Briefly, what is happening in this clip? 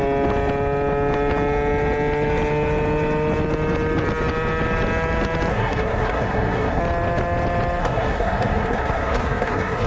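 Small motorcycle engine, the Aprilia RS's, running on the move. Its pitch climbs slowly and drops back several times as it changes gear.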